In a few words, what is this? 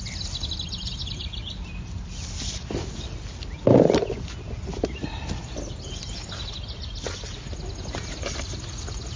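outdoor ambience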